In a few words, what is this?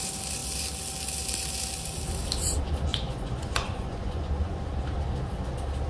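grilling food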